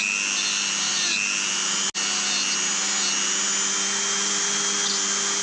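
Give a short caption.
Dremel 300 rotary tool running at high speed with a stainless steel wire brush, scrubbing the surface of a small aluminium plate to clean it before brazing. It is a steady high whine whose pitch dips a little at times.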